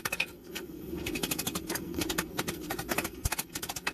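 Hand hammer striking red-hot steel on an anvil in quick runs of blows with short pauses: forging the jaw of a box jaw tong.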